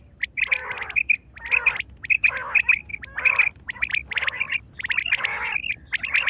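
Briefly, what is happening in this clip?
Common quail calling over and over in quick runs of short whistled notes.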